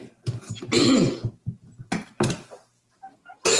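A woman coughing and clearing her throat in several short fits, the loudest and longest about half a second in.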